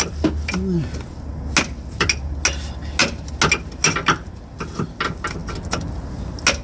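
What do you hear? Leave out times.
Hammer blows on a steel bar or chisel set against a car's front drive shaft at the gearbox, knocking to drive the stuck shaft out past its retainer clip.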